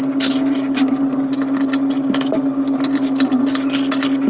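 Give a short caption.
Plastic Lego bricks clicking and rattling as they are handled and pressed together, in scattered sharp clicks and small knocks.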